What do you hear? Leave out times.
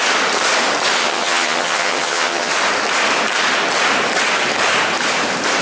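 Large audience applauding, the clapping falling into a steady rhythmic beat in unison.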